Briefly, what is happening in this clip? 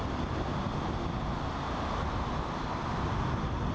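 Ducati motorcycle ridden slowly between lanes of heavy traffic, picked up from a camera on the bike: a steady mix of engine and road noise with the surrounding cars and trucks.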